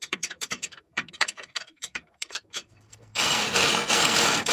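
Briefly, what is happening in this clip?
An electric drill boring through a steel chassis bracket to enlarge bolt holes.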